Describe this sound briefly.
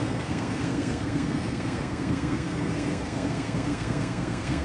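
Steady outdoor background noise with wind rumbling on the microphone and a faint low hum underneath.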